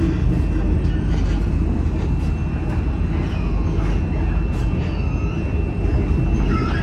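City tram running, heard from inside the passenger car: a steady low rumble of the wheels on the rails, with a thin, steady high whine over it.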